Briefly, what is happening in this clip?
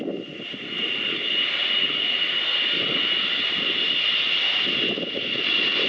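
Boeing 777-200 airliner's twin turbofan engines on landing approach: a steady high fan whine over a deep rumble, growing louder as the jet comes closer.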